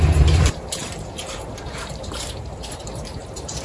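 Light rain dripping: scattered drip ticks over a faint steady hiss, after a low rumble that stops within the first second.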